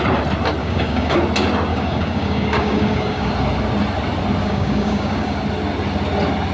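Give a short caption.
Diesel crawler excavator running steadily while loading a dump truck, with scattered clanks and thuds as the bucket swings and drops soil and stones into the truck's steel bed.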